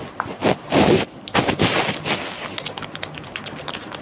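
A few short vocal sounds in the first half, then rapid light clicking or tapping, several clicks a second, from about halfway through.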